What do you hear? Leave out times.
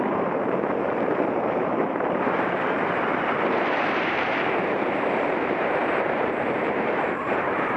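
Wind buffeting a paraglider pilot's camera microphone in flight.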